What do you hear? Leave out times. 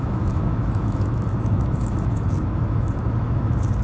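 A 1984 Mk2 Vauxhall Cavalier's 2.0 SEH four-cylinder engine, heard from inside the cabin, running steadily at cruising speed over loud road and tyre noise.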